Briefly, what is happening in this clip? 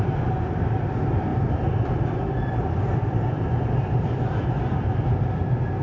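Interior of a Düwag articulated tram running: a steady low rumble with a faint steady hum through it.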